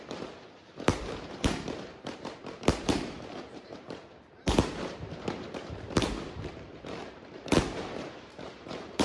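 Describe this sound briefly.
Rubro Event Immortal Gold firework cake firing a long series of shots.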